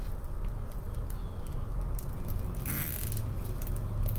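Plastic deco mesh and zip ties being handled and tied: faint crinkly rustling with small clicks, and a short, louder rustle about three seconds in.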